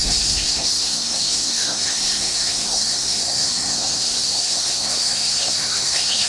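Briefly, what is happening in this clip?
Steady high-pitched chorus of insects.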